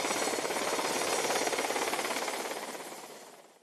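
Black Hawk helicopter overhead, its rotor blades giving a loud, rapid, steady beating that fades away over the last second or so.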